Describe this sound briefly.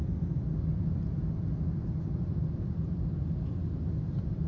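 Steady low rumble of a jet airliner in flight, heard inside the cabin: engine and airflow noise.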